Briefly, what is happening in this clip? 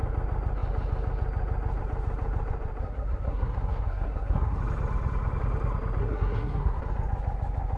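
Motorcycle engine running while riding, a loud steady rumble whose note shifts a few times.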